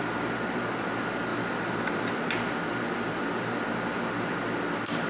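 Steady fan-like hum with a few light metallic clicks as the four-jaw chuck of a metal lathe is adjusted by hand, the sharpest about five seconds in with a brief ring.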